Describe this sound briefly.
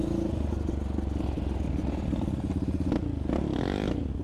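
Yamaha Raptor 700R sport quad's single-cylinder engine under way, revving up and down with the throttle, its pitch swinging repeatedly. Knocks and wind buffets on the mounted camera break in throughout.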